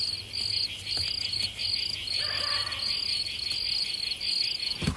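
Crickets chirping in short high trills repeating about every half second. The chirping cuts off suddenly about four and a half seconds in.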